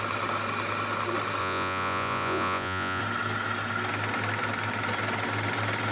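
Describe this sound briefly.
Metal lathe running steadily, its cutting tool turning a small metal workpiece.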